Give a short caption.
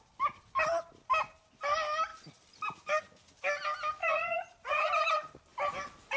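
Beagles baying while running a rabbit's scent trail in snow: rapid short bays coming in runs, with a few brief pauses.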